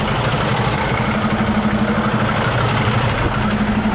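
Semi truck's diesel engine idling steadily, with a fast, even pulse.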